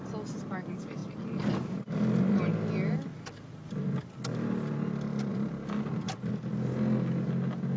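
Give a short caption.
Car cabin noise while driving slowly: a steady low engine and road hum, with faint voices.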